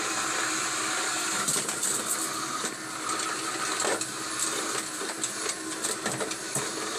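Robot vacuum cleaner running with a steady whir and hiss, broken by scattered clicks and taps, the sharpest about halfway through.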